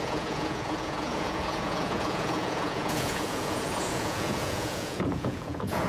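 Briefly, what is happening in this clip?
Red double-decker bus driving, its engine and road noise a dense, steady rumble and hiss.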